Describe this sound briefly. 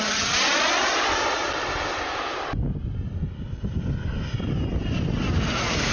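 Turbine-powered model jet flying repeated passes.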